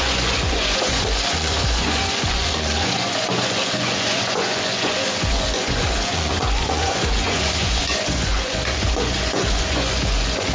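Chopped onion and tomato sizzling in hot oil in a non-stick pan, stirred with a spatula that gives irregular scrapes and clicks against the pan.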